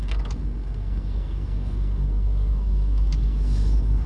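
Steady low rumble inside a car's cabin, growing a little louder about halfway through, with a few faint clicks near the start.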